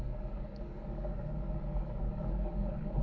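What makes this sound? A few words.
UTV engine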